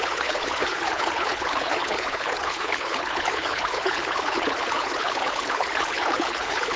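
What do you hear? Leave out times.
Steady rushing water, an even hiss with no swells or breaks.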